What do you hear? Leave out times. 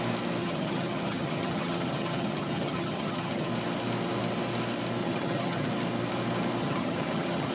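Bandsaw running with a steady motor hum while its narrow blade cuts a row of short notches into a thin wooden template strip.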